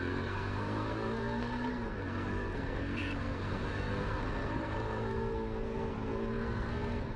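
Yezdi Adventure's single-cylinder engine accelerating: its pitch rises, drops with a gear change about one and a half seconds in, then climbs steadily again through the next gear, over wind rush.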